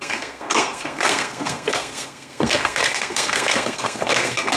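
Paper instruction leaflet rustling and crinkling as it is handled and unfolded: an irregular run of sharp crackles, busiest in the second half.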